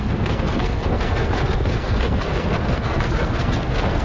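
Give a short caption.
Strong wind rumbling and buffeting on the microphone, with the rush of sea water along the hull of a sailboat heeled hard and sailing upwind. The wind has risen quickly as a forecast gale arrives.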